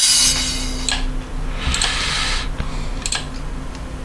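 Crash cymbal sample previewed in the sample browser, its wash fading out over about the first second. Then a few sharp computer-mouse clicks.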